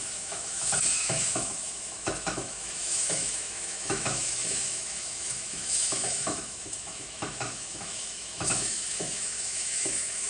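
Chicken pieces sizzling in hot oil with curry paste in a frying pan while a spatula stirs and turns them, the sizzle swelling and easing in waves, with scattered scrapes and knocks of the spatula against the pan.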